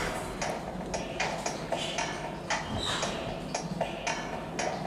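A steady rhythm of light ticks, about two to three a second.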